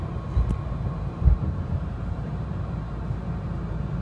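Keihan limited express train running, heard from inside the Premium Car cabin: a steady low rumble with two short thumps about half a second and one and a half seconds in, the second the loudest.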